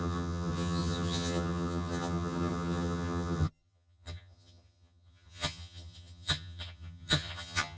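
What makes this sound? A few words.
gas burner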